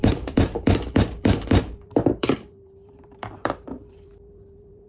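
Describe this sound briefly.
Hammer tapping a metal leathercraft setting tool held on the leather of a knife sheath.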